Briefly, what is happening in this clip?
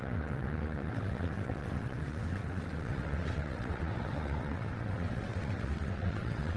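Steady wind rumbling on the microphone by open river water, with small waves lapping against the stone shoreline.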